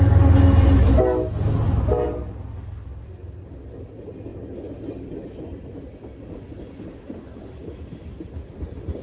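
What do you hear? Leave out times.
CSX diesel freight locomotive passing close by.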